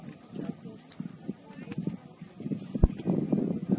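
Distant voices of soccer players and spectators calling and talking, growing busier toward the end, with scattered taps and one sharp thud about three seconds in.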